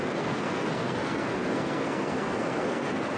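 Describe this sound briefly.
Surf washing up a sandy beach.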